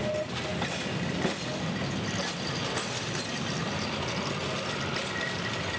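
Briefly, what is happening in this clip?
A pair of coupled electric tramcars running past on curved street track: a steady rumble of wheels on the rails with frequent clicks and knocks.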